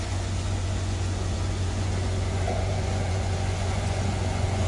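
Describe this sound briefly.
Tractor-driven NVT tokri-model multicrop thresher running steadily while threshing chickpea plants, a loud steady low machine hum from the tractor engine and threshing drum.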